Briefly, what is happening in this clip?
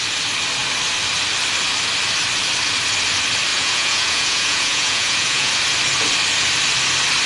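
Stovetop aluminium pressure cooker hissing steam from its weight valve between whistles. The hiss grows steadily louder as pressure builds toward the next whistle.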